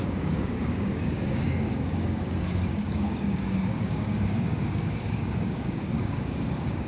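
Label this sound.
engine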